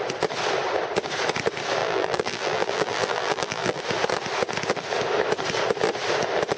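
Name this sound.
fireworks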